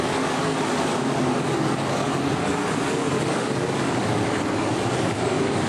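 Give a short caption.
A pack of IMCA Modified dirt-track race cars running at speed together, their V8 engines making a loud, steady, continuous drone.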